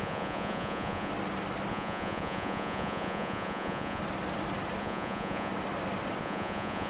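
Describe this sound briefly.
Steady running noise with a constant hum from an SNCB double-deck passenger train standing at the platform, its onboard equipment running while it waits.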